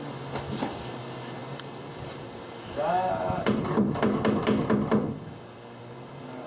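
Hammer tapping in a quick run of about eight light blows, setting the thin wooden interior wall skin onto the studs at a spot where the skin was sticking out.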